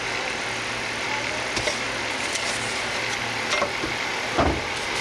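Steady idling engine hum with a few sharp knocks over it, the loudest a dull thump near the end.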